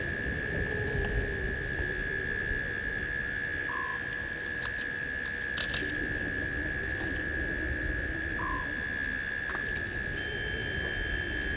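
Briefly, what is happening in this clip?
Night chorus of frogs and insects at a waterhole.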